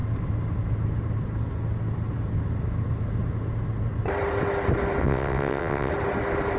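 A vehicle engine idling with a steady low hum. About four seconds in the sound cuts to louder engine-like running with a steady whine, wider noise and a few sharp knocks.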